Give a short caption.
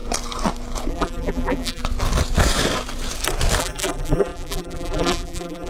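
Close-miked biting and chewing of packed shaved ice dusted with matcha powder: a rapid, continuous run of crunches.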